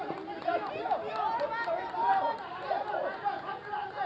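Several voices calling and chattering over one another: baseball players' chatter on the field.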